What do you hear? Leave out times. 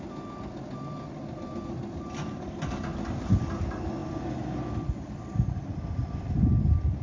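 Autocar front-loader garbage truck with a Heil Durapack Python body, its diesel engine running.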